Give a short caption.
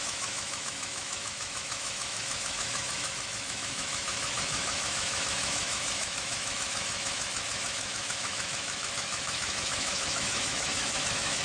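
Pressure washer running and spraying through a mechanical swing nozzle: a steady hiss of water jet with a fast, even pulsing and a constant hum from the machine.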